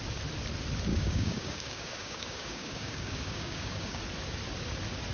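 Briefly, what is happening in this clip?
Heavy rain pouring steadily onto paving and a road, an even hiss.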